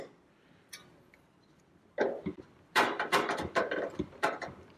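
A screwdriver and hands knocking and scraping against the sheet-metal body of an Oster toaster oven being taken apart. A couple of light clicks come first, then from about two seconds in a busy run of knocks and rattles.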